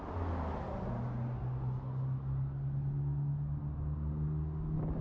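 Motor vehicle on the street: a rushing noise of a car going by at first, then a steady engine hum that rises slowly in pitch.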